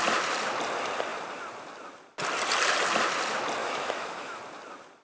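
Ocean surf washing onto a beach: two waves, each coming in suddenly and fading away over about two and a half seconds.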